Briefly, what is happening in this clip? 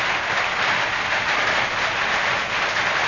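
Heavy rain falling steadily, an even hiss that does not change.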